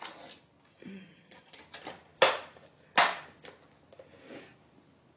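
Clear plastic deli tub being handled and its lid pressed shut: crinkling plastic, then two loud snapping clicks about two and a half seconds in, less than a second apart, as the lid seats. A single knock near the end.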